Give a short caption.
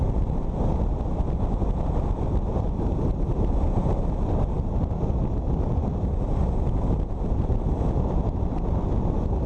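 Steady wind noise rushing over the camera microphone of a moving motorcycle, a loud, even low rumble.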